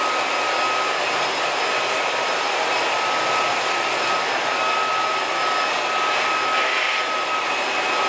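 Several battery-powered Thomas & Friends toy trains running at once on plastic track: a steady whirring of small electric motors and wheels with a thin high whine. A brief scratchy burst about six seconds in.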